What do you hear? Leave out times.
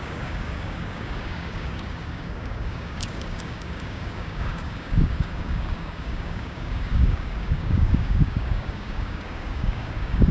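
Wind buffeting the microphone in gusts over a steady outdoor hiss.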